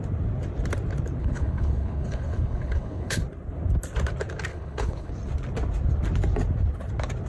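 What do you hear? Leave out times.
Irregular plastic clicks and taps as hands handle a WPL C64-1 RC crawler truck's plastic body and parts, over a low rumble of handling noise.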